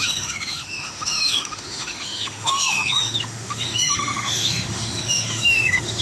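A flock of gulls calling overhead while being hand-fed: many short, overlapping cries that rise and fall in pitch, coming thick and fast.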